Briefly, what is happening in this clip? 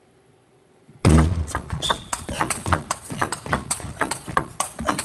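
Table tennis rally.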